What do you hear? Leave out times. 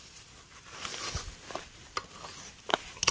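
Small hand shovel digging in soil, its blade scraping and crunching through the earth in short irregular strokes.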